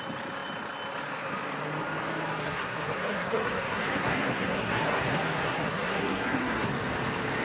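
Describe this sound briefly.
Large tour coach's engine running as it pulls away, its pitch rising slowly as it picks up speed.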